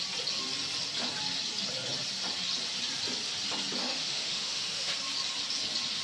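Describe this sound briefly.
Squash, string beans and dried fish sizzling and simmering in a pan, a steady hiss.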